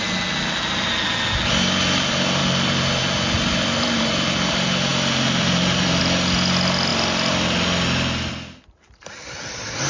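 Cordless drill boring a hole through the sheet-metal boot lid of a car, running steadily, with its pitch rising and the sound getting louder about a second in. It stops for about a second near the end, then starts again.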